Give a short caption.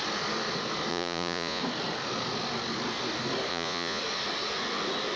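Hard plastic wheels of Big Wheel-style low-rider tricycles rolling on a concrete floor, a steady grinding rumble.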